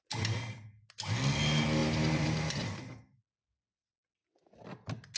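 Rebuilt electric off-road winch run on the bench with its clutch lever locked, so the motor drives the gears and drum. A short blip of the motor, a steady run of about two seconds that cuts off, then it starts again about four and a half seconds in and keeps running.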